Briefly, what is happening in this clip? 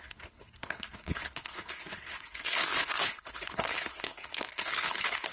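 Paper and cardboard mailer being torn and crinkled by hand to free a Blu-ray case.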